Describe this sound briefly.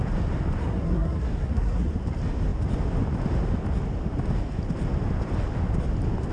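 Heavy, steady wind buffeting a helmet camera's microphone as the horse carries it across the field at speed, a dense low rumble.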